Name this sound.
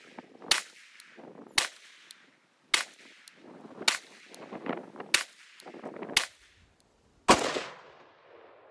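rifle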